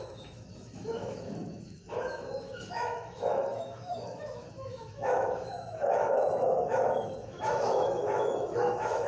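Dogs barking in a shelter kennel block, repeated barks that come more often and louder in the second half.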